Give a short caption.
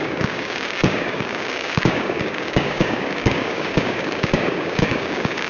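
Consumer fireworks firing in a dense barrage: a rapid run of launch thumps and aerial bursts over a continuous rushing hiss, with rising comet tails from firework cakes.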